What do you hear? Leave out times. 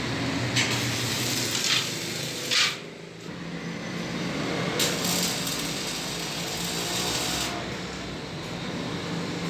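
Electric arc welding on steel, a steady crackle and hiss that breaks off briefly a couple of times, with men talking over it.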